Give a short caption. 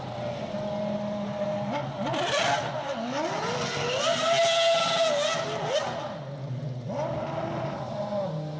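Red Bull Formula One car's engine revving hard in rising and falling sweeps as the car spins donuts.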